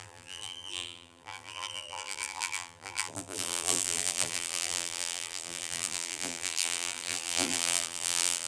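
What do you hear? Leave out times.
Clear plastic wrapping crinkling and rustling as a monitor's stand base and bagged cables are unwrapped and handled, with scattered knocks and clicks of the hard plastic parts.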